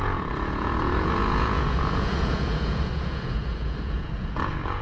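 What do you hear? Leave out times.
Yamaha YZ450F motocross bike's single-cylinder four-stroke engine revving up and down with the throttle under hard riding, heard from a helmet-mounted camera.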